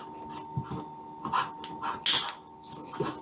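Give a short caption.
A metal fork pricking pizza dough in metal baking tins: a long run of light taps, clicks and scrapes.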